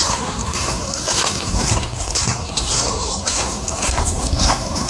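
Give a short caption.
Footsteps on a gravel and sandy path at a steady walking pace, a regular run of short scuffs and crunches.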